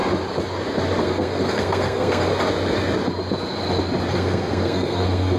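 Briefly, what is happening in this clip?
Passenger train running along the track, heard from inside a coach.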